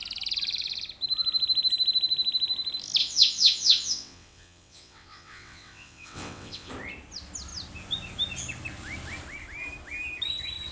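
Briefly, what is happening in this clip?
Domestic canary singing.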